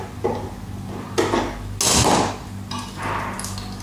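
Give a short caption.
Scattered clicks, taps and knocks of parts and fittings being handled inside a Soprano laser machine's cabinet.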